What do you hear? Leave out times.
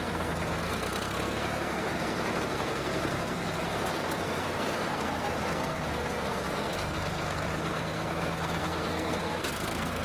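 Old tractor engine running steadily while driving, heard from inside the cab, its pitch shifting slightly now and then.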